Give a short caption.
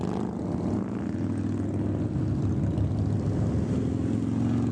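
A continuous stream of motorcycles, mostly Harley-Davidson V-twins, riding past close by, their engines running loud and steady as one bike after another goes by, with the pitch drifting as each passes.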